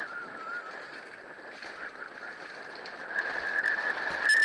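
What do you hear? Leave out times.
Mountain bike descending a dirt trail at speed: a continuous rush of tyre and trail noise and wind, under a steady high whine that wavers with speed.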